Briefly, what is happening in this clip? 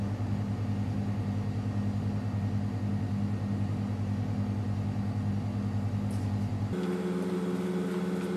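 Steady mechanical hum made of several steady tones.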